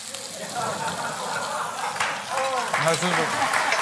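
Food sizzling in a pan on the stove, a steady frying hiss under a few short voice sounds. Near the end a studio audience begins to applaud.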